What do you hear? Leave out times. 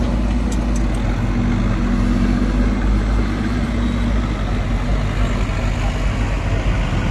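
Heavy diesel engines of earthmoving machinery running under load, the engine note rising and falling.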